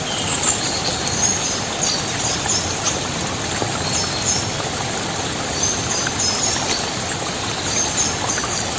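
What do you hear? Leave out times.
Autumn woodland ambience.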